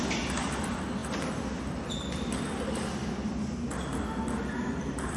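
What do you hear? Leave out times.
Table tennis balls ticking on bats and tables at many tables across a large hall, in an irregular scatter of short pings, over a murmur of voices.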